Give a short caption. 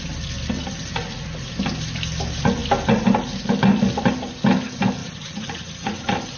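Kitchen tap running onto a glass microwave turntable plate in a stainless steel sink while it is scrubbed with a Norwex Envirosponge, with frequent sharp clicks and knocks as the plate is handled.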